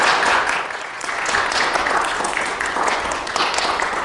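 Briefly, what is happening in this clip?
Audience applauding in a hall.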